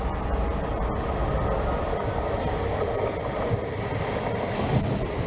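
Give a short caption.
A train running past close by on the rails.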